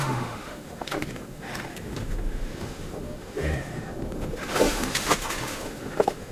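Water splashing and sloshing against a jet ski's hull as a hooked reef shark thrashes at the surface beside it, loudest about four and a half to five seconds in. Scattered knocks and clicks come in between.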